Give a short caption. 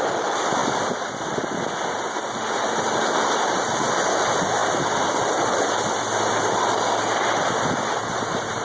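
Rushing noise of skiing downhill: wind buffeting the microphone and skis hissing and scraping over packed snow.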